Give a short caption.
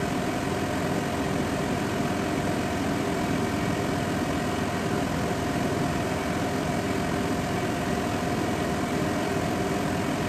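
Steady hum of a ship's engines and machinery: an even rumble with a couple of steady tones running through it.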